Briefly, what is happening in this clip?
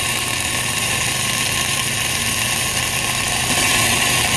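Electrogas welding arc of a railless automatic welding carriage, crackling and hissing steadily as it welds a vertical seam in steel plate.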